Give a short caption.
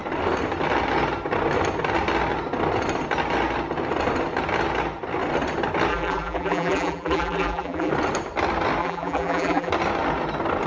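Antique hand-cranked apple grinder of a cider press being cranked, its flywheel, gears and wooden grinder turning with a continuous rapid, even clatter and rubbing of wood and metal. It is running empty, freshly oiled, in a test run after its restoration.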